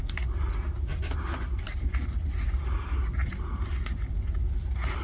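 Light rustling and small clicks of hands handling an opened Hilti B22 battery pack, its plastic housing and tape-wrapped cells, over a steady low hum.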